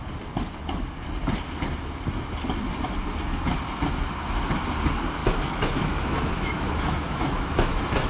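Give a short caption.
Diesel multiple-unit trains running in over the station approach, wheels clicking over rail joints and pointwork, growing steadily louder.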